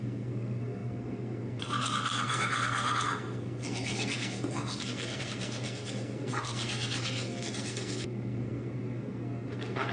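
Teeth being brushed with a toothbrush: a short, loud spell of scrubbing about one and a half seconds in, then a longer stretch of brushing that stops a little before the end.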